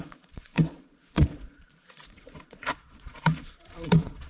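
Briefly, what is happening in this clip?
A heavy knife blade chopping into the wood of a tree trunk.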